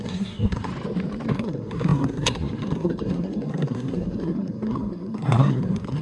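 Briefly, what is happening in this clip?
Irregular rumbling wind and handling noise on the camera microphone, with a steady low hum underneath and scattered clicks.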